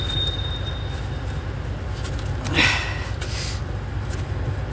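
Steady low rumble of an idling engine, with a brief vocal sound about three seconds in.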